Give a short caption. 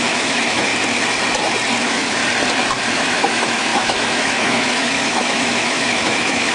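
Banknote processing machinery running: a loud steady whirring rush with a high whine as the notes feed through.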